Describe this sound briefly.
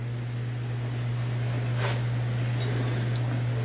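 A steady low background hum that slowly grows louder, with a few faint knocks as the electric motor is handled and set on the table.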